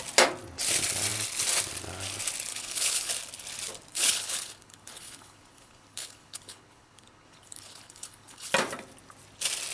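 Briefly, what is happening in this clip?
Thin plastic bag crinkling in irregular bursts as slices of raw fish are handled and packed into it.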